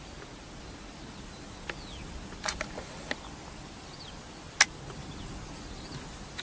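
Open-field ambience: a steady low wind rumble with a few sharp clicks, the loudest about four and a half seconds in, and several faint, short, falling chirps from small birds.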